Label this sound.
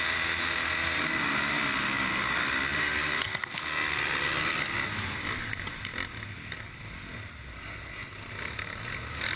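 motorcycle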